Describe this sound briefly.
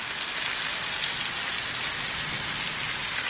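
Heavy rain pouring steadily onto concrete floors, lanes and rooftops.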